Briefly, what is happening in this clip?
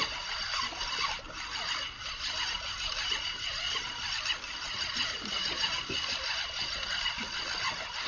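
Small waves lapping and gurgling against the hull of a small boat at sea, a steady low wash with small irregular splashes.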